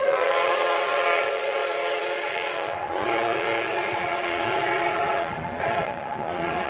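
Steam locomotive's chime whistle sounding two long blasts, a short one and another long one (the grade-crossing signal), each dipping in pitch as it cuts off. Passenger coaches rumble past underneath.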